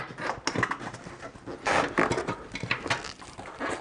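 Rubber inner tube being shoved and worked by hand into a fat e-bike tyre lined with a Tannus Armour insert. It makes irregular rubbing and scuffing noises of rubber on rubber and foam.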